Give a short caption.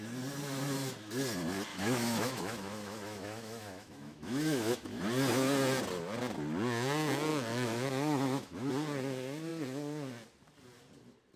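Enduro dirt bike engines revving up and easing off over and over, the pitch rising and falling. The sound changes abruptly several times, switching from one bike to another.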